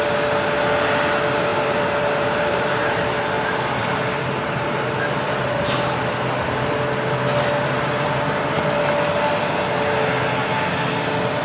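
Steady industrial machine hum from the packaging plant: a constant drone with an unchanging mid-pitched whine over it, holding level throughout.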